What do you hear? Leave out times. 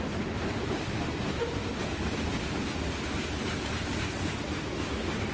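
Freight train cars rolling past at close range: a steady rumble of steel wheels on the rails, with a regular clickety-clack as the wheel sets pass.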